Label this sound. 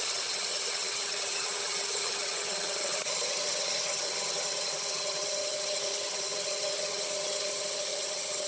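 band saw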